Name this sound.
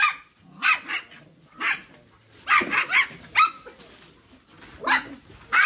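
dog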